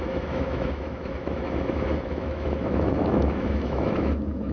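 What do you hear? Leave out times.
Bicycle rolling along a wet asphalt road: steady tyre and road noise with wind on the microphone and a faint steady hum, broken by occasional knocks from bumps.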